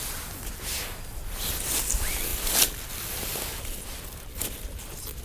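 Rustling of leaves and plant stems with several short, irregularly spaced rasping sounds: wild garlic plants being handled as their flower stalks are picked.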